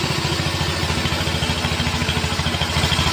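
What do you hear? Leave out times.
Sawmill bandsaw running steadily while its blade saws lengthwise through a weru log, over the continuous drone of the mill's drive.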